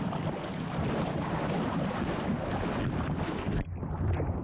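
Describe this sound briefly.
Dragon boat paddle blade driven hard and fast into the sea from a one-person outrigger canoe, splashing on each stroke, with wind on the microphone. This is the hard, splashy hammering stroke that jars the joints.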